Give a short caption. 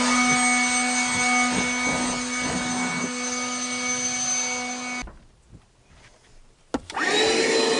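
Ryobi cordless vacuums running.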